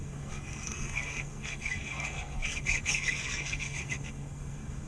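Drag of a Daiwa Saltist conventional reel buzzing as a hooked striped bass pulls line, in two runs with a wavering pitch. The second run is longer and louder and stops about four seconds in.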